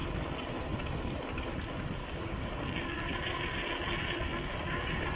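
Steady wind rush over the microphone of a handlebar-mounted camera, with tyre noise from a mountain bike rolling along a concrete road.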